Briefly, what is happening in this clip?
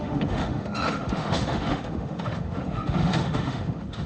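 Narrow-gauge mine train running on light rail, its small steel-wheeled mine cars rumbling and clattering with many sharp clicks and knocks from the track.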